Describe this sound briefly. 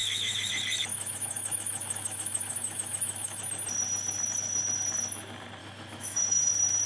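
Metal lathe running and machining a washer, its motor humming low and steady under a high-pitched squeal from the cutting. The squeal jumps to a new pitch several times.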